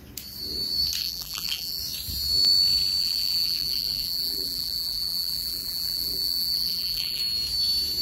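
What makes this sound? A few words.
toy car motor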